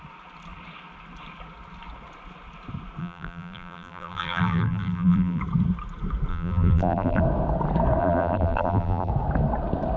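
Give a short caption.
Underwater sound through the camera: a faint hiss with a few clicks.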